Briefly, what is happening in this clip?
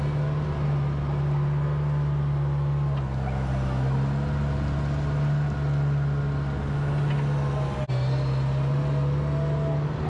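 Bobcat 642B skid-steer loader's engine running steadily under load, heard from the cab, its pitch shifting slightly as it works.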